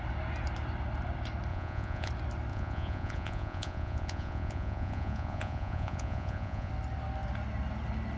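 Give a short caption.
A heavy diesel engine running steadily.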